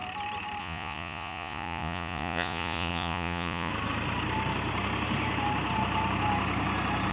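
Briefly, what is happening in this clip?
Al-Ghazi farm tractor's diesel engine running steadily under load as it pulls a disc harrow through the soil.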